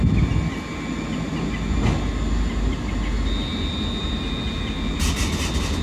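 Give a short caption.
ScotRail Class 380 electric multiple unit humming at the platform.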